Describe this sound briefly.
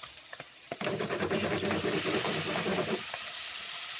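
Floured chicken intestines frying in hot oil in a pan, sizzling with scattered pops.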